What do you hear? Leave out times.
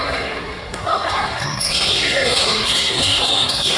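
Spectators talking close by, over a basketball bouncing on a hardwood gym floor during play, all with the echo of a large gym.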